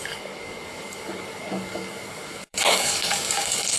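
Green chillies frying in hot oil in a kadhai: a couple of seconds of only faint, quiet frying, then, after a sudden click, a steady sizzle near the end.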